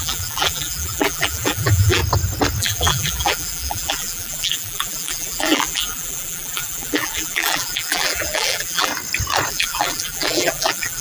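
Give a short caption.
Close-up chewing and crunching of raw vegetables in the mouth: many small crisp crunches.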